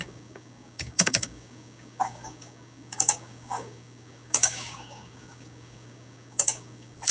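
Scattered clicks from a computer keyboard and mouse: a few keystrokes and clicks, spaced out with short silences between them.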